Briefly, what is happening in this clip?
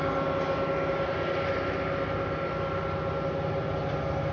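EMD SD40-2 diesel locomotive engine running steadily, growing louder as the train draws near.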